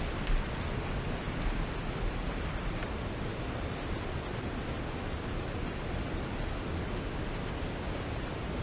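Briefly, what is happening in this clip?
Steady, even rushing noise outdoors.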